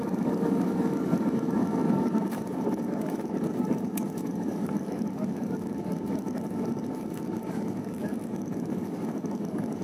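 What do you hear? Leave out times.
Jet airliner cabin noise on the landing roll: a steady rumble of engines and rushing air with faint steady tones.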